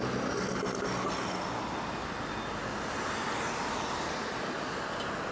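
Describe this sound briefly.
Steady city street traffic noise.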